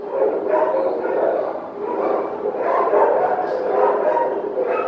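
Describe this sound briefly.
Shelter kennel din: dogs barking and yipping over one another without a break, echoing in the kennel room.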